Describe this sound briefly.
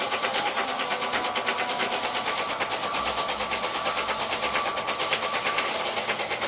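Compressed-air paint spray gun hissing steadily while black paint is sprayed onto a steel wheelbarrow tray, with a fast even pulsing underneath.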